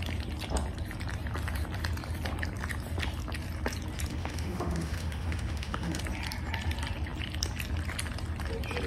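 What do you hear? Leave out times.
A litter of French bulldog puppies eating wet raw food from a shared bowl: a continuous mass of smacking, lapping and chewing clicks over a low steady hum.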